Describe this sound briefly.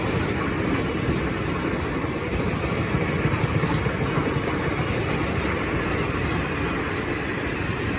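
Coaches of the Delhi Sarai Rohilla–Porbandar Express passenger train running past close by: a steady loud rumble and rattle of wheels on rail.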